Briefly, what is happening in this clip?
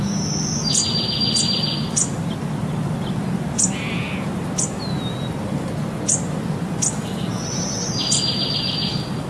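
Birdsong ambience.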